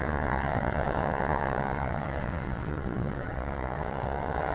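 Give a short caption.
Cessna Citation C525 business jet's twin Williams FJ44 turbofans at takeoff power as the jet lifts off and climbs away. The jet noise wavers slowly in tone and gradually fades as it recedes.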